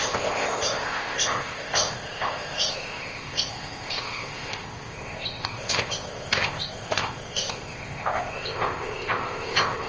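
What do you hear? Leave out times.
Whine of a radio-controlled model boat's twin geared 550 electric motors, the pitch stepping up and down as the throttle changes.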